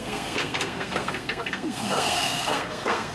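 A bench-press lifter under a loaded barbell taking one big hissing breath about one and a half seconds in, after a few light knocks and clicks. It is the single breath he holds through the whole set to keep his body tight.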